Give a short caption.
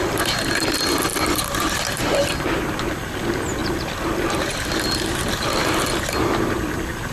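Fishing reel being wound in repeated turns, with mechanical clicking, as a heavy carp is played on the line.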